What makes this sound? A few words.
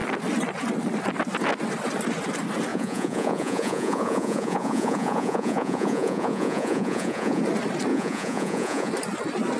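motorboat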